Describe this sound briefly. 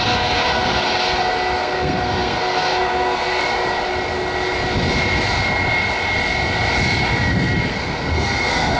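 Airliner engines running steadily, a whine of several held tones over a rumble, with gusty wind buffeting the microphone.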